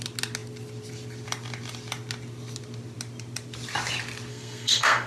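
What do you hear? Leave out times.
Fingernails tapping lightly on a glass nail polish bottle, a scattered string of faint clicks over a steady low hum.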